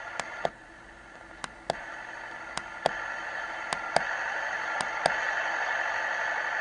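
Five pairs of clicks as the volume button on the sound circuit board inside an HO scale refrigerated container is pressed and released through a roof hole. Under them the container's sound unit plays a steady hissing hum, its refrigeration-unit sound, through a small speaker; it drops after the first press, then gets louder in steps with each later press as the volume levels cycle.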